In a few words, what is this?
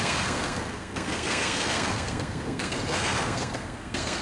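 train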